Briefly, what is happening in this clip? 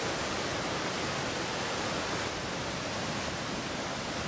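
Floodwater of a typhoon-swollen river rushing and churning past the piers of a highway bridge: a loud, steady, unbroken rush of water.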